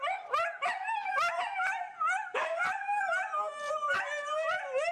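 Huskies howling, a run of short wavering calls that rise and fall in pitch with brief breaks between them.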